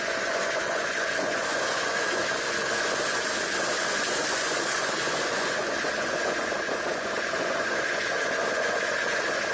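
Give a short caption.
Yamaha V-Max 1200's V4 engine running steadily while the motorcycle cruises, mixed with an even rush of wind and road noise.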